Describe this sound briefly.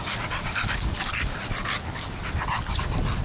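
Two dogs, a blue-nose American Staffordshire terrier and a pit bull puppy, play-fighting: panting and scuffling with many short, sharp clicks and snaps.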